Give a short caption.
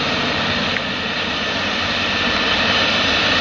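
John Deere 8360RT rubber-tracked tractor's diesel engine running steadily under heavy load, pulling an eight-furrow Gregoire Besson reversible plough through heavy land.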